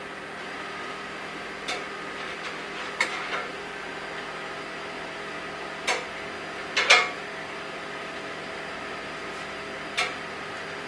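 Steel glassblowing pipe clinking against metal at the furnace as it is turned: about six short, sharp clinks spread out, the loudest a double clink about six and a half seconds in, over a steady workshop hum.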